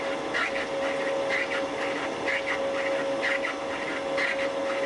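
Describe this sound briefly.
Machine running steadily while a custom gear hob cuts the teeth of a worm gear wheel by free hobbing: a steady hum-like tone with a rapid, regular ticking of the cut.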